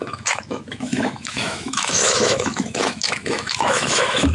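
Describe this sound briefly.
People eating freshly cooked river shrimp and fish, with irregular crunching and chewing throughout.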